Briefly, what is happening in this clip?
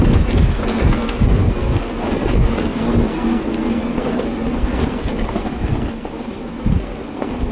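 Wind buffeting the microphone of a mountain bike rider on a dirt trail, with the hiss of the bike's tyres rolling underneath.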